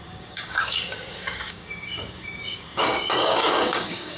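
A spoon clinking and scraping against a metal kadhai as it pushes a lump of ghee around the hot pan: a few sharp clicks in the first second and a half, then a longer scrape about three seconds in.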